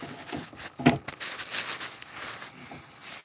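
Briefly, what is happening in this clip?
Irregular knocks, bumps and rustles of gear being handled on a kayak.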